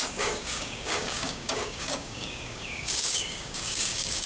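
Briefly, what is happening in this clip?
Rustling, scraping and crinkling of cardboard and paper strips being handled and pushed into a bee smoker's metal fire chamber.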